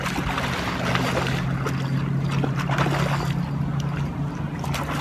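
A hooked carp splashing at the surface during the fight, with a steady low hum underneath.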